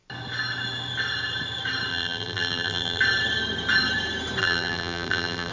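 SMART diesel multiple-unit passenger train pulling into a station platform. It runs with a steady low hum and high tones that pulse about every two-thirds of a second, starting a moment in, with a few sharp clicks.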